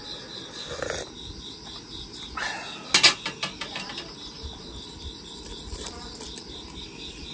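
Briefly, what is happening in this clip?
Crickets chirping in a steady pulsing trill, with a few short splashes and clinks of a ladle in a stainless pot of rice and water.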